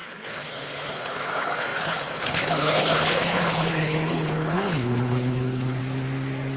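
Mitsubishi Lancer Evolution rally car's turbocharged four-cylinder engine at full throttle as it approaches and passes on a gravel stage. It is loudest about two to four seconds in, with the hiss of tyres and spraying gravel, then the engine note drops about four and a half seconds in and fades as the car pulls away.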